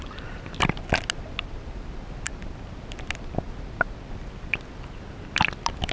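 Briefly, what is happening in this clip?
Seawater sloshing and splashing around a camera at the sea surface, with sharp irregular clicks and knocks.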